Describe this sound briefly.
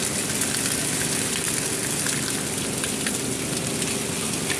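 Large open fire burning around plastic totes: a steady rushing noise full of small crackles and pops, with a faint steady hum underneath.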